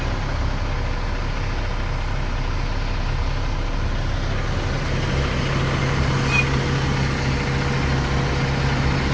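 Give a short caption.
Diesel engine of a Mack truck idling, heard from inside the cab as a steady hum.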